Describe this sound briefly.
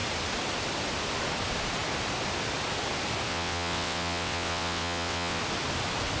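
Waterfall water rushing over a rock slope close by, a steady loud roar of white water.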